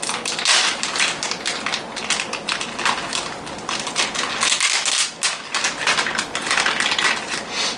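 Thin clear plastic bag crinkling and crackling as fingers work it open, with irregular crackles throughout and the sharpest about half a second in.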